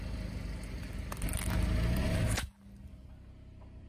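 Car tyre rolling over asphalt onto a row of wax apples. Crunching and squashing gets louder about one and a half seconds in and ends in a sharp crack. The sound then cuts off abruptly to a much quieter, steady background.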